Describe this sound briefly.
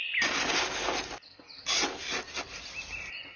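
Small birds chirping and warbling, overlaid by frequent short scrapes and crunches of a small hand trowel digging into sand, the loudest sounds in the clip.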